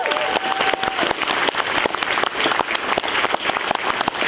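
Large audience applauding, a dense and steady clapping from many hands.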